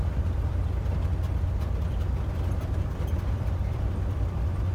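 Steady low drone of engine and road noise heard from inside a vehicle's cab while driving.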